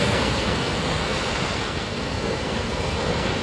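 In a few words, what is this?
jet engine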